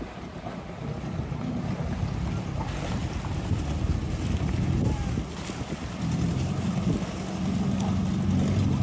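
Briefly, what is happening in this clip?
A vintage flat-fender military-style jeep's engine revving as the jeep drives through a shallow river, its pitch rising and falling.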